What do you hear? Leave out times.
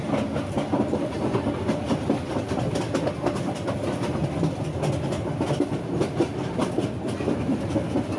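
Passenger train carriage running at speed, heard at its open doorway: steady rumble with wheels clattering over the rail joints.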